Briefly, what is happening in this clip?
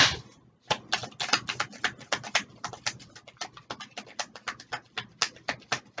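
Oracle cards being shuffled by hand.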